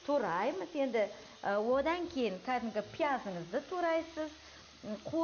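Chicken breast pieces and onion sizzling in a frying pan while being stirred with a silicone spatula, with short faint crackles. A woman talks over it, louder than the frying.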